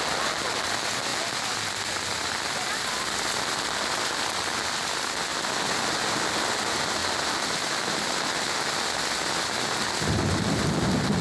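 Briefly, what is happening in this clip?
Heavy rain pouring steadily onto a flooded street and pavement.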